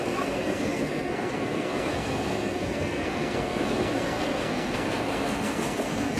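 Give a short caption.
Freight train of enclosed autorack cars rolling past, a steady rumble and clatter of steel wheels on rail.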